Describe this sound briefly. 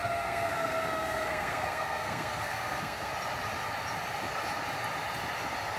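TX Logistik class 193 Siemens Vectron electric locomotive passing close with an intermodal train of semi-trailer wagons. A whine drops in pitch as the locomotive goes by.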